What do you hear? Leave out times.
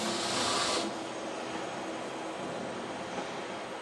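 CNC turret punch press running, a steady mechanical clatter with a hum.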